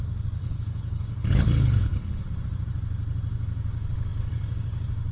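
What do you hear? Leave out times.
Motorcycle engine heard from the rider's seat, pulling away and accelerating up through the gears, its pitch climbing several times with breaks between shifts.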